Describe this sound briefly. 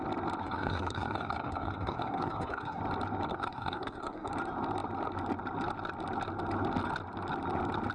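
Steady, loud rolling noise of a dog-drawn dryland rig running over a dirt and gravel forest track, mixed with wind on the microphone.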